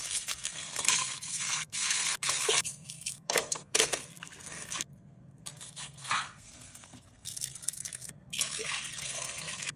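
Kitchen prep sounds in quick succession: a chef's knife cutting dried chiles on a wooden cutting board, wet raw beef being handled, and near the end broth pouring into a stainless steel stockpot, all over a low steady hum.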